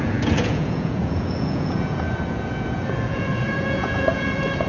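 Outdoor city background: a steady low rumble of wind on the microphone and distant traffic. Through the middle a distant high-pitched tone holds steady for about four seconds.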